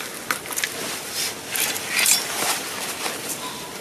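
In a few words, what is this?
billhook sheath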